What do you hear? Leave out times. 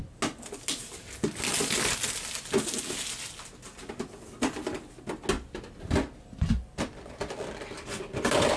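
Hands opening a Pokémon card tin and its clear plastic wrap: plastic crinkling and tearing, with scattered sharp clicks and taps from handling the tin.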